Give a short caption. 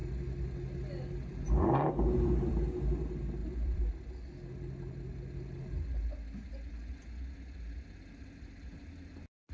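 Shelby Mustang GT350's 5.2-litre flat-plane-crank V8 at idle through its exhaust, rumbling.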